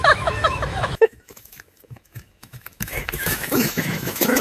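A few short, high, wavering cries, then about two seconds of near silence. After that comes a steady outdoor noise, with a dog whining near the end.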